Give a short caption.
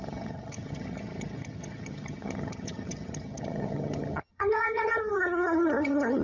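A cat purring close to the microphone, a low steady rumble.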